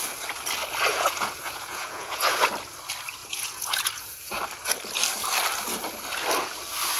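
Hands and bare feet splashing and sloshing in shallow muddy water in irregular bursts, as the ditch bottom is groped by hand for fish.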